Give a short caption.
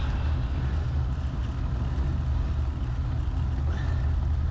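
Steady low rumble of wind and road noise on a moving action camera.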